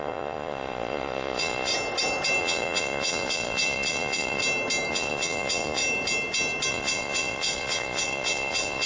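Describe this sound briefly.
Approaching diesel freight locomotive's multi-chime air horn sounding a grade-crossing signal: a long blast, a short one.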